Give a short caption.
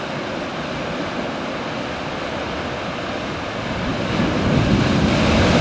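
Ocean surf breaking and washing over rocks at the foot of a sea cliff, with wind buffeting the microphone.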